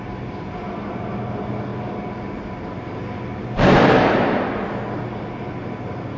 gimnazija, Maribor, Slovenia - atrium resonance
an ancient vending machine resonates in the 2nd floor atrium of the highschool, while distant voices can be heard from elsewhere in the building